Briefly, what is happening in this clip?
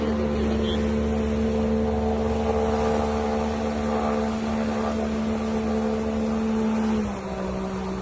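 Heavy truck engine driving through a shallow, fast river.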